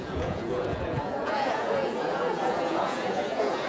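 Many students talking at once in small-group discussions: a steady hubbub of overlapping voices filling a lecture hall.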